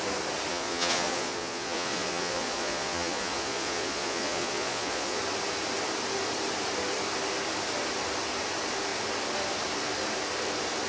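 Steady whooshing hum of an LVD Axel laser cutter's cabinet fans and blowers running, with faint steady tones underneath. One brief click comes about half a second in.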